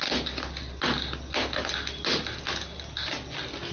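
Irregular sharp taps and crackles as a pen point jabs through and tears the packing tape on a foam-wrapped parcel.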